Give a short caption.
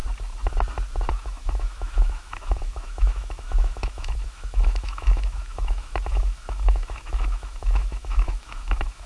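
Footsteps of people walking on a gravel road: steady crunching at a walking pace, each step with a low thud.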